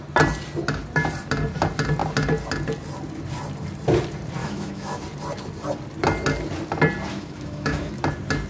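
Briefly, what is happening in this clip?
Wooden spatula stirring and scraping a thick tomato-and-spice masala with potato chunks around a non-stick pan, over a steady sizzle of the masala frying in oil.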